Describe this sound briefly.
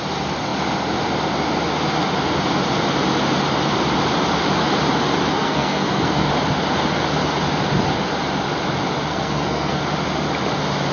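Wind and breaking surf, with the steady low note of a wooden fishing boat's engine running as the boat heads in through the waves.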